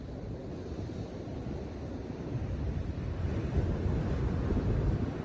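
Rough ocean surf breaking and washing on the shore in stormy seas. It swells louder a little past halfway and eases near the end.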